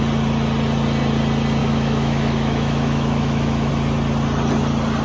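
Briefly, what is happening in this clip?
Riding lawn mower's engine running steadily, a constant hum.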